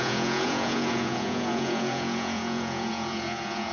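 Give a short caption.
Drag-racing gasser engines running loudly at the starting line.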